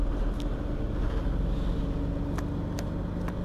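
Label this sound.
bus engine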